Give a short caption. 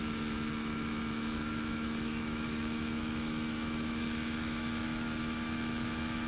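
Honda CB300F Twister single-cylinder engine, fitted with a tuned camshaft, running flat out in sixth gear at about 160 km/h, heard on board with wind noise. The engine note holds one steady pitch, the sign of the bike sitting at its top speed.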